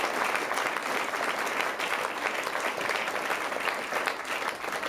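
Audience applauding: dense, steady clapping that thins out and stops near the end.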